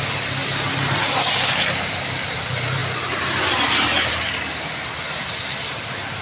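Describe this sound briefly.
Vehicles driving past one after another on a rain-soaked, water-covered road, their tyres hissing and throwing up spray in a swelling swoosh with each pass.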